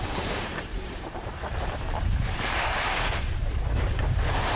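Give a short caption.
Wind buffeting the microphones of a pole-held 360 action camera while skiing downhill, a heavy low rumble.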